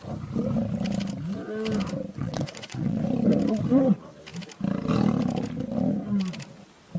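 Male lions fighting, their roars and growls coming in repeated loud bursts, with a short lull a little past the middle and another near the end.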